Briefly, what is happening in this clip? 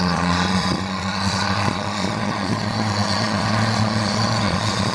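Chamberlain Super 70 tractor's GM 3-71 two-stroke diesel running hard under load as it drags a weight-transfer pulling sled.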